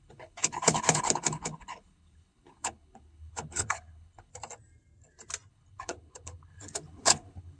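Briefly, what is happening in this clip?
Ice being scraped and cleaned out of an automatic chicken coop door's track, which is iced up and keeping the door from working.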